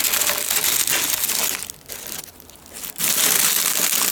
Sound effects > Natural elements and explosions
leavvves Recorded with zoom H2n, edited with RX
leaves, autumn, effect, forest